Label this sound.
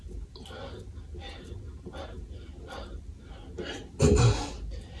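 breathing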